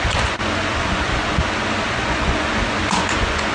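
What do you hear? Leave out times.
Steady hiss of a room fan, with soft knocks and a couple of sharp clicks from makeup items being handled.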